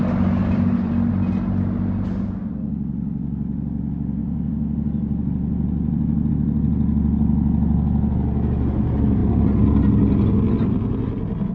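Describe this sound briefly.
Heavy truck's diesel engine running steadily.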